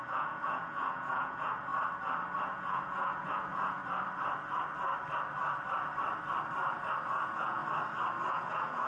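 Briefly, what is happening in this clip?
Model train of a Trix BR 44 steam locomotive and ore hopper wagons rolling along the track, its wheels clattering rhythmically over the rails and points, louder as it passes close by.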